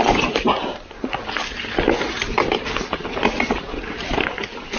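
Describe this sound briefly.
Mountain bike tyres rolling over dry fallen leaves and twigs on a dirt trail: an uneven rustling with many irregular clicks and knocks as the bike bumps along.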